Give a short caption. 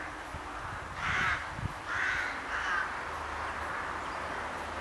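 Crows cawing repeatedly, in groups of two or three harsh calls.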